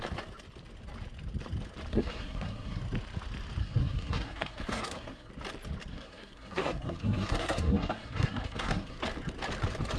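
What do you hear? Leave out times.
Mountain bike clattering over a rough trail during a fast descent, with wind rumbling on the camera microphone.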